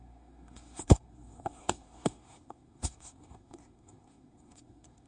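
Handling noise from the recording device: a run of irregular clicks and knocks, with two louder knocks about half a second in and about two and a half seconds in, thinning to faint ticks near the end.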